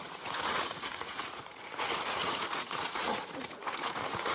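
Brown kraft paper wrapping crinkling and tearing as a taped parcel is ripped open by hand, in several uneven bursts, loudest about three seconds in and again near the end.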